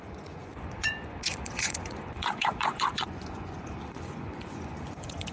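Cookware being handled: a single ringing metallic clink, then a few sharp clicks and a quick run of about six clicks and clatters.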